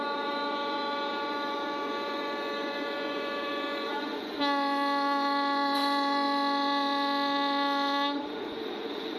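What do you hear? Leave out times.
WAP-7 electric locomotive sounding its horn before departure: a long blast.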